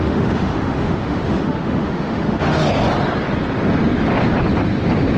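Wind and road noise from a moving car, with a brief whoosh about two and a half seconds in.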